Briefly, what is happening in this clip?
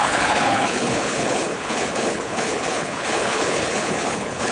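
A WAP-7 electric locomotive and its LHB coaches run past at about 130 km/h over a viaduct: a loud, steady rush of wheels on rail with rapid clicks from the track.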